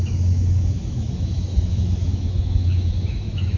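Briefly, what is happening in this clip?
Open-air ambience: a steady low rumble with faint, short bird chirps scattered through it.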